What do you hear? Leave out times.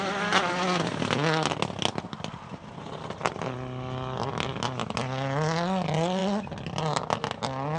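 Toyota Corolla WRC rally car's turbocharged four-cylinder engine accelerating hard through the gears, the engine note rising and dropping again and again with each shift.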